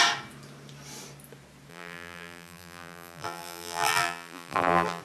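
Metal ladle scraping and clinking against a stainless steel stockpot while braised meat and sauce are served out. There is a loud clatter at the start and a few sharper knocks near the end.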